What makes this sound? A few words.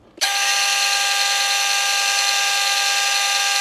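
lathe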